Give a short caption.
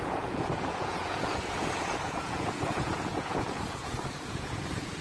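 Wind buffeting the microphone over a motorcycle's engine running while riding through traffic, with other vehicles around.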